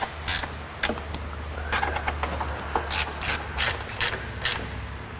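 Hand ratchet clicking in short, irregular runs while bolts are run down by hand.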